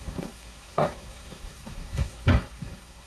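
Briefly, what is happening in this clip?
Wooden pepper mill grinding black pepper over a hot pan.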